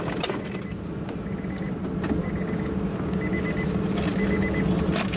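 A car running, heard from inside the cabin: a steady low hum, a few sharp clicks, and short high beeps in quick runs that come several times.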